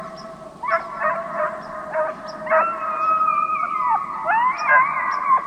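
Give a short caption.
A pack of deer hounds baying and howling as they run a deer, several voices overlapping.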